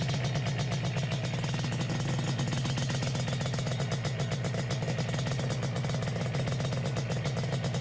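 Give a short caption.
Yamaha RD350's two-stroke parallel-twin engine idling as it warms up on its first run with freshly fitted CNC-machined cylinder heads, with a crisp note off the exhaust.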